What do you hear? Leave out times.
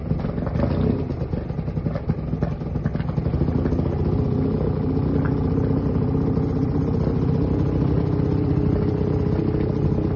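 Small boat's motor running steadily while moving through floodwater.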